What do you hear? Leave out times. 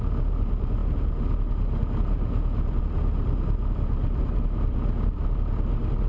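Piper PA-24 Comanche's piston engine and propeller running steadily at low power while the plane taxis, an even drone with no change in power.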